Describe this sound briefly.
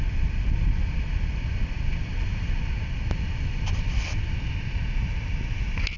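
Steady rushing of a waterfall and the churning water of the pool below it, mixed with a heavy low rumble of wind buffeting the microphone.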